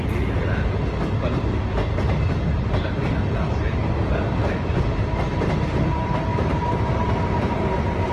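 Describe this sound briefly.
Trenitalia regional train of passenger coaches rolling slowly past, its wheels clicking over rail joints and points.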